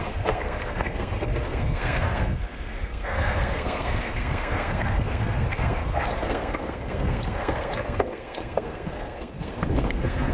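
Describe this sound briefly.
Wind buffeting the microphone of a mountain bike rider's camera on a rough trail descent, with tyre noise and sharp rattles and clicks from the bike over rough ground.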